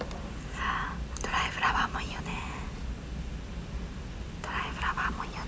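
A woman's faint whispering in two short stretches, about half a second in and again near the end, with near silence around them.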